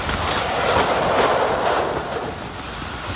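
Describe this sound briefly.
Passenger train running at speed, heard from an open coach window: a steady rumble of the wheels on the rails with rushing noise.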